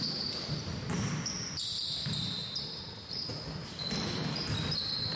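Basketballs bouncing on a gym floor, irregular thuds amid general court noise.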